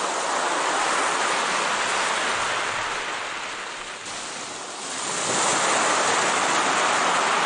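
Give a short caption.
Ocean surf.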